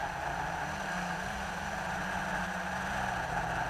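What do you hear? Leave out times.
Blade 350 QX3 quadcopter's electric motors and propellers buzzing steadily, heard up close from the onboard camera.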